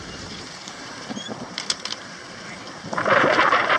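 Steady outdoor noise from the moving, handheld microphone, with a few light clicks about halfway through and a louder stretch of hiss for the last second that cuts off suddenly.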